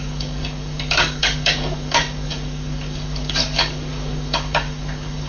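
Light, irregular metallic clicks and ticks of bike-spoke wire picks working the levers inside a Belfry lever padlock, with a cluster of sharper clicks about a second in, over a steady low hum.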